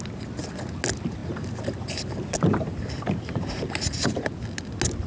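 Handling noise from turning a camera mount on a plastic kayak: a few sharp knocks and clicks, the loudest about half a second in and near the end, with rubbing and scraping between. The mount is stiff and slow to turn.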